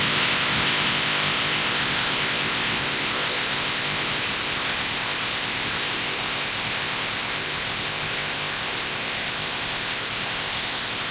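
A waterfall's streams cascading down steep rock faces: a steady, even, hissing rush of falling and splashing water.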